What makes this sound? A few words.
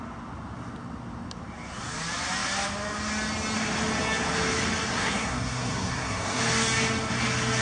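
engine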